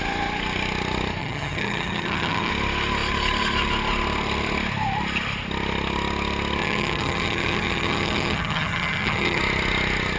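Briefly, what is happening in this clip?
Go-kart engine heard from the kart itself, revving up as it accelerates and dropping in pitch as it slows, several times over.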